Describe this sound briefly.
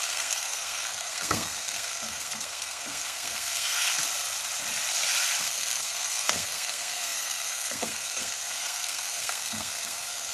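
Onions, tomatoes and spices sizzling in a nonstick wok over a gas flame, stirred and scraped with a spatula.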